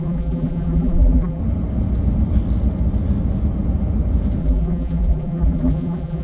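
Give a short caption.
Truck driving, heard from inside the cab: a steady low engine and road rumble that swells louder briefly a few times.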